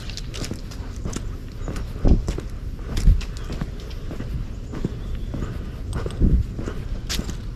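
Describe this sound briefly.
Footsteps of a person walking along an outdoor trail, irregular steps throughout.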